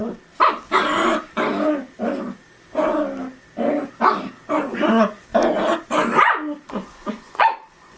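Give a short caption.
Small dogs at play, barking and growling in a quick, irregular run of short loud bursts.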